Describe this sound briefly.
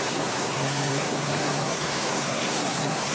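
Motorboat under way: wind buffeting the microphone and water rushing past the hull.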